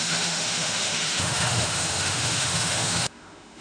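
Water gushing steadily from a waterfall-style bathtub spout into a filling tub. It cuts off suddenly about three seconds in, leaving a quieter stretch that ends in a short knock.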